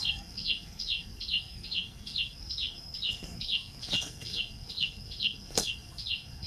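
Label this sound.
chirping animal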